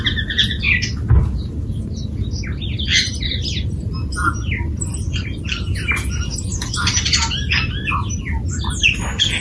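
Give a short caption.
Small birds chirping and twittering in many short, irregular calls over a steady low rumble.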